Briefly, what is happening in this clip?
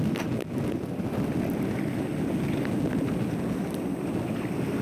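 Wind buffeting the camera microphone.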